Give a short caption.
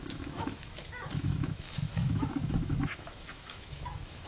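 Three-week-old Border Collie puppies play-fighting: short high squeaks and yips, repeated low grumbling growls, and scuffling with small clicks of claws and paws.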